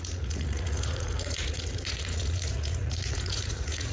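Thin stream of water from a hand-held garden hose spattering onto a dusty ribbed surface, with scattered small crackles over a steady low hum.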